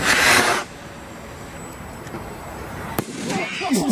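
Aerial firework going off in the sky: a loud hiss in the first second, then a single sharp crack about three seconds in.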